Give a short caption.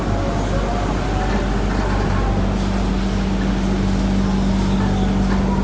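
Cabin noise of a Sentosa Express monorail car running between stations: a steady rumble and hum.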